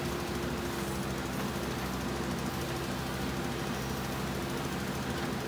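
Diesel engine of a JCB 3DX backhoe loader running steadily under working load while the backhoe arm moves the bucket, with a constant hum and a held higher tone over the engine note.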